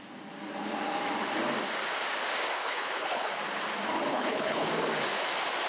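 Floodwater rushing and spraying against the side of a vehicle as it drives through deep water, swelling about half a second in, with the engine running underneath.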